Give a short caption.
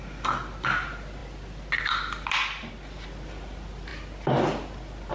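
Stainless steel dog bowls knocked and handled on a tabletop: a series of short metallic clinks with a brief ring.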